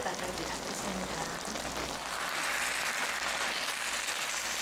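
Cheese dakgalbi sizzling in a hot cast-iron pan on a portable gas burner. The sizzle starts with a click just after the beginning, grows louder and cuts off abruptly near the end.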